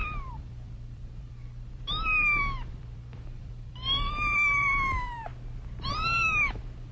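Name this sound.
kitten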